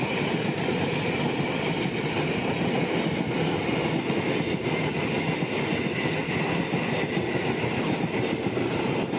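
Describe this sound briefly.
Diesel-electric locomotive hauling a passenger train, accelerating: its engine rumble grows as it approaches.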